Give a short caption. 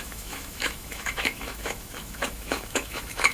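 A person chewing a mouthful of pizza close to the microphone: quiet, irregular crunching and small mouth clicks.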